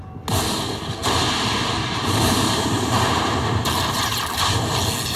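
Loud, dense rumbling din of slot machines and a busy casino floor, with a brief drop in level at the very start.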